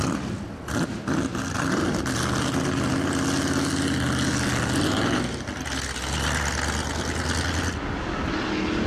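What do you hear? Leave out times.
Racing engines of historic sports-racing cars going past on a wet track, revving through gear changes with the pitch dropping as each car goes by, over the hiss of tyre spray.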